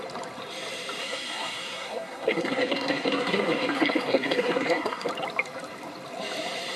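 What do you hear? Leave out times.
Scuba regulator breathing heard underwater.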